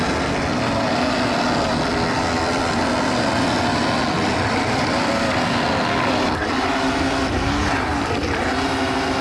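A motor running steadily, its pitch dipping and rising once near the end.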